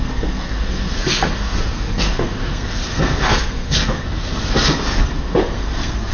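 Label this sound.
room tone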